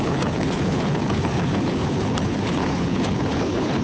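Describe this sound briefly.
Loud, steady rushing roar of a CH-46 Sea Knight tandem-rotor helicopter's rotors and wind on the microphone as the helicopter rolls off the deck and goes into the sea, with scattered sharp clicks.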